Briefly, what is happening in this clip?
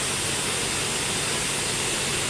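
Band sawmill running with a steady, unchanging drone, a constant low hum under it and a thin high whine above.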